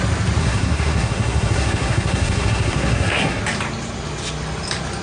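Small motor scooter engine running as it rides up and slows to a stop, with a brief high squeak about two and a half seconds in, then settling to a quieter idle.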